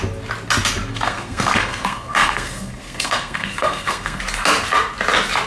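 Small cardboard gift box being handled and opened by hand: irregular clicks, scrapes and rustles of the card flap and packaging as a nail file is tipped out into the palm.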